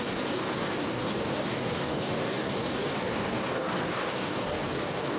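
A radio-controlled model aircraft's motor running steadily, with a faint high whine that wavers slightly in pitch.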